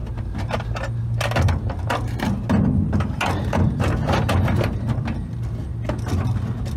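Irregular knocks and taps as a hinged fuse and relay panel board is held, shifted and swung against the car's metal side wall under the dash, the loudest knock about two and a half seconds in. A steady low hum runs underneath.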